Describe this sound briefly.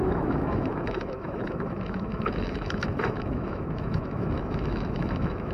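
Wind buffeting the microphone of a camera on a moving bicycle, over a steady rumble of tyres rolling on pavement.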